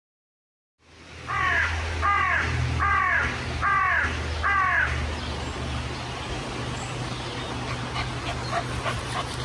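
An animal calling five times in a regular series, each call about a third of a second long and falling in pitch, over a steady low rumble; a few faint short chirps follow near the end.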